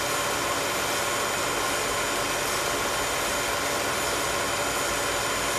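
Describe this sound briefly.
16mm film projector running: a steady mechanical whir with a constant hum, unchanged throughout.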